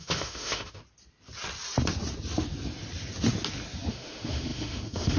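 Tissue paper rustling and crinkling as fingers press and work it onto a balsa model-aircraft wing, with several sharp taps and clicks of handling. The sound is irregular and grows busier about one and a half seconds in.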